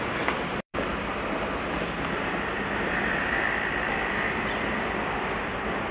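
Steady city street noise of passing traffic, broken by a brief dropout to silence about a second in.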